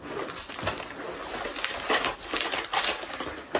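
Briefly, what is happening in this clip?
Rustling and crinkling of uniform fabric and strapped-on armor gear, with irregular knocks, as the wearer thrashes his arms about.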